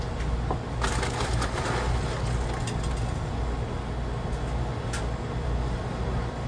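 Hands handling succulent cuttings and potting soil: a short crackling rustle about a second in, then a few light clicks, over a steady low hum.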